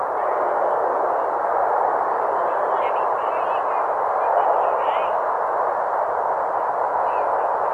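Steady, faint rushing background noise, with faint, high, wavering chirps scattered through the middle and again near the end.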